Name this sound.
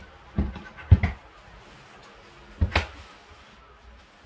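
cabinet door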